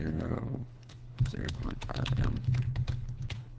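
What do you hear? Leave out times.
Typing on a computer keyboard: rapid key clicks in irregular runs, with short pauses between them.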